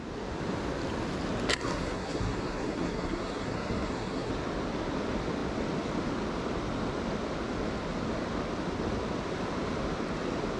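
Steady rush of a flowing river with wind buffeting the microphone, and a single light click about a second in.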